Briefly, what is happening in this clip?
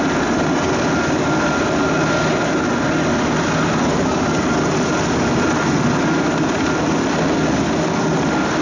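Coast Guard rescue helicopter running steadily, a continuous rotor and engine drone.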